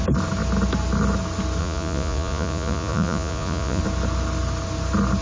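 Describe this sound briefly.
Steady low electrical hum with a thin steady tone above it, the background noise of a desktop recording setup.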